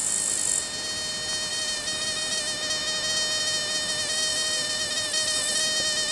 some insect sitting on a leaf and producing these high-pitched sounds
Lithuania, 31 July 2012